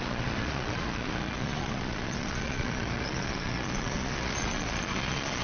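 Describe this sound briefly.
Steady city street traffic noise: a low, even rumble of cars and motorbikes on the road.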